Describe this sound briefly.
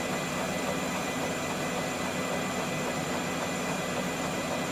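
NoblePro Elite E8i treadmill running at its top speed of 20 km/h: a steady motor hum and belt noise with a high, even whine.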